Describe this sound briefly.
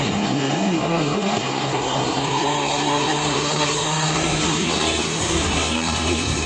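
Several speedway bikes racing flat out, their 500cc single-cylinder methanol-fuelled engines running loud and continuous, the pitch rising and falling as the riders go through the bends and down the straights.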